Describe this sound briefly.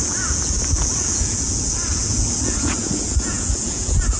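A steady high-pitched insect drone.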